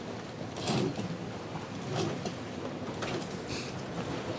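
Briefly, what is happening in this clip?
Sailboat under way in a rough sea: steady rushing of wind and water.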